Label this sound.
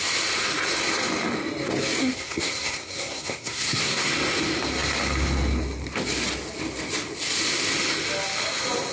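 sponge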